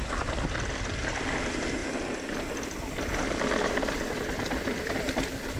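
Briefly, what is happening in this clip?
Wind buffeting the camera microphone over the rumble of mountain bike tyres rolling fast over a dirt and gravel trail, with the bike rattling over bumps.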